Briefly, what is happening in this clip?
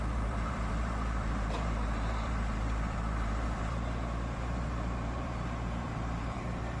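Diesel engines of a JCB backhoe loader and a farm tractor running steadily.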